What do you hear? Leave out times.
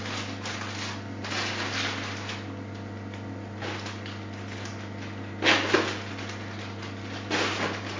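Plastic zip-lock bags holding ice cubes and rock salt rustling and crinkling in short bursts, several times, as they are handled and sealed, over a steady low hum.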